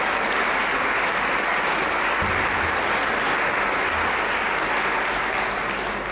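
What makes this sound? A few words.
applause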